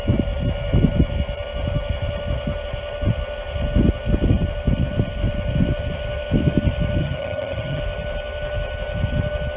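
Electric tongue jack on a travel trailer running steadily, its motor whining at one even pitch as it lowers the trailer tongue. Underneath is a loud, irregular low rumble with thumps.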